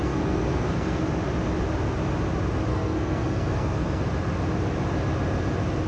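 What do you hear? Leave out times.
Steady engine-room machinery hum with a low drone and a few constant tones, heard inside the crankcase of a ship's main engine that is stopped for inspection, so the sound comes from the other machinery still running in the engine room.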